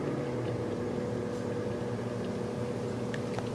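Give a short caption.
A motor running steadily: an even droning hum whose pitch does not change.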